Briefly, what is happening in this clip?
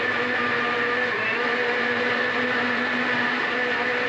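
Countertop blender motor running steadily while blending a banana, ice cream and protein shake with milk.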